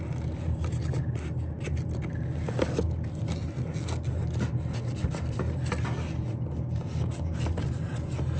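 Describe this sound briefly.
An album's packaging being handled and opened by hand: scraping and rustling of card and wrapping, with a few sharp clicks, over a steady low hum.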